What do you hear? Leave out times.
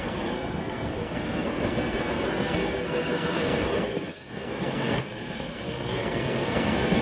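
Virgin Trains Class 390 Pendolino electric multiple unit pulling away from the platform: a steady whine from the traction equipment over the rumble of wheels on rails, growing louder as it gathers speed, with swells as coaches pass close by. Short high-pitched wheel squeals come in the later part.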